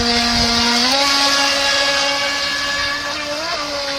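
FT009 RC speedboat's standard brushed electric motor whining steadily at speed over a steady hiss. Its pitch steps up slightly about a second in and blips briefly near the end.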